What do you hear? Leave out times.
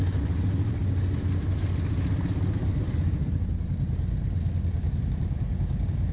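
Kawasaki KVF 750 Brute Force ATV's V-twin engine pulling at low speed through a muddy trail, its pitch rising and falling as the throttle is worked on and off.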